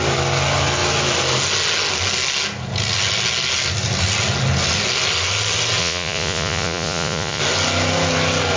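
Several demolition-derby car engines revving hard, their pitch rising and falling as the cars spin their wheels and push against one another in mud. There is a brief lull about two and a half seconds in.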